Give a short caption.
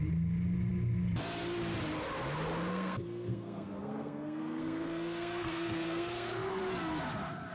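Drift cars, a Mazda RX-7 and a BMW E21, sliding under power: engines revving up and down as the throttle is worked, with tyre squeal.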